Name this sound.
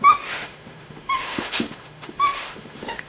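squeaky toy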